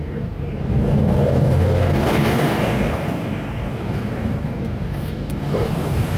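A car drives past close by, its sound swelling and fading over a couple of seconds, heard from inside a car idling in traffic.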